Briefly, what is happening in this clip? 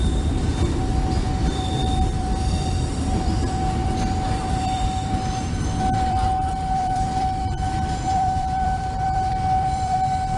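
Passenger train coaches rolling past at close range: a loud low rumble of wheels on the rails.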